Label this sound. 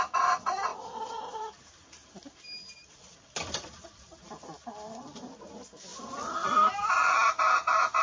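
chicken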